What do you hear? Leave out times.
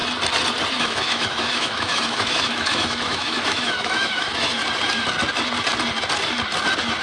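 Electric Hawaiian Shaved Ice machine running, its blade shaving a block of ice as the lid is pressed down.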